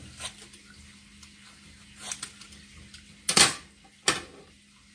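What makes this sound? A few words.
vegetable peeler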